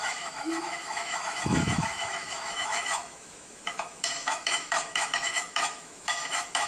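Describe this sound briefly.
A metal spoon stirring sugar as it melts for praline in a nonstick frying pan.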